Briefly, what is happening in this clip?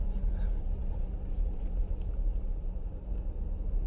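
Mercedes G550 driving slowly over a snowy dirt track, heard from inside the cabin: a steady low rumble of the V8 engine and tyres.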